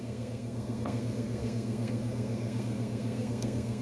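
A steady low hum, like a household appliance or electrical hum, with a faint click about a second in.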